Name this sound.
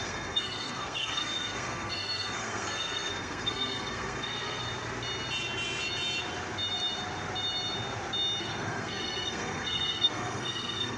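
reversing alarm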